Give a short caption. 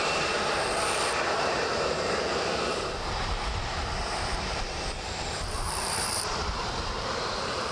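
Boeing 737-800's CFM56 turbofan engines running at taxi power as the jet taxis on the runway, a steady jet whine and rumble.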